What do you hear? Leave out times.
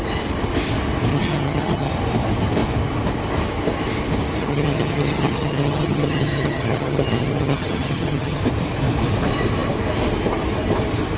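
Suburban electric multiple unit moving along the platform with a steady rumble and a faint gliding traction-motor whine.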